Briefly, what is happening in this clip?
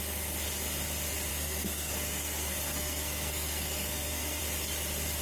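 Steady background hiss with a low, even hum underneath, the recording's own noise floor between the narrator's sentences.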